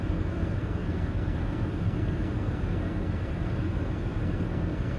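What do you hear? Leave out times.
Helicopter in steady cruise flight heard from inside the cockpit: a constant low rumble of engine and rotor with a steady whine above it, unchanging throughout.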